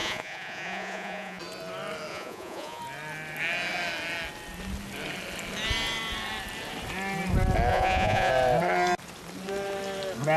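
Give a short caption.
A large flock of sheep bleating continually, many calls overlapping, some close and loud and others far off.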